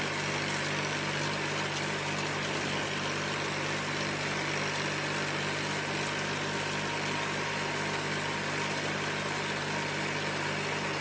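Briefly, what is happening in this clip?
Tractor engine running steadily while driving a rotary hay rake through cut hay, with a fast regular pulse in its note.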